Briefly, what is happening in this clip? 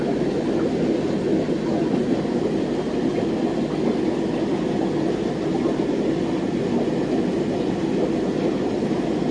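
Steady bubbling and air noise from air-driven aquarium sponge filters, unbroken throughout.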